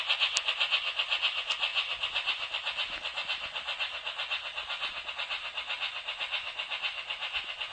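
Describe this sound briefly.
Märklin H0 model train, a Class T3 tank steam locomotive pulling small passenger cars, running along the track with a rapid, steady clatter of wheels and motor. The clatter fades as the train moves away and grows louder again as it comes back near.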